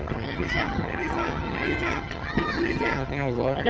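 Several voices calling and shouting over one another at a youth football match, with the calls growing louder near the end.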